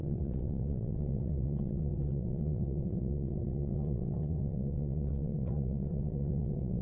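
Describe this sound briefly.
Airbus A321 cabin hum heard from inside, near the wing: a steady, loud drone from the jet's IAE V2500 engines at taxi power. Several of its tones climb slowly in pitch as the engines run.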